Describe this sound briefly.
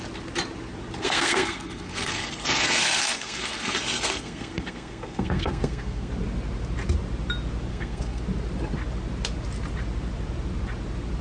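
Kitchen handling sounds while a leftover half bagel is readied for a pop-up toaster.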